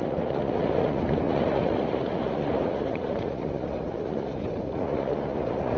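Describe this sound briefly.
Steady rushing noise of a mountain bike riding fast down a dirt singletrack.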